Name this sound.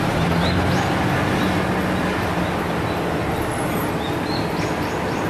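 street traffic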